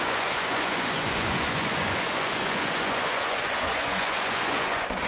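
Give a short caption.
A long string of firecrackers going off in a continuous, rapid crackle. It holds steady and loud throughout.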